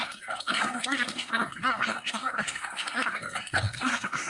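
Large flock of domestic ducks feeding at the water's edge: a dense, continuous chatter of many bills dabbling and slurping in shallow water and mud, mixed with the birds' low calls.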